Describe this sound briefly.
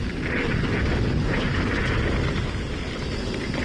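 Mountain bike rolling fast down a dirt trail covered in fallen leaves: steady tyre noise over dirt and dry leaves mixed with wind on the microphone, and a few sharp clicks and rattles from the bike over bumps.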